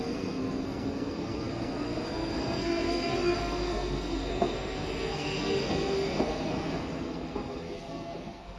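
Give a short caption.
An electric multiple-unit train pulls away, its traction motors whining in a steadily rising pitch as it accelerates, over wheel and rail rumble. The sound grows louder as the carriages go past.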